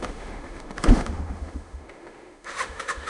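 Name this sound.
motorcycle starter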